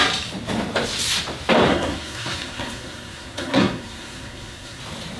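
Nylon cam straps being pulled through their buckles to hoist a canoe, in four short pulls about every one and a half to two seconds; the second, about two seconds in, is the loudest.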